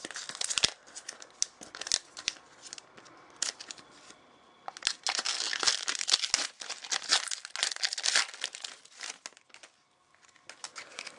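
Foil trading-card pack wrapper crinkling and tearing as it is opened, in uneven bursts of crackle that are densest around the middle and thin out near the end.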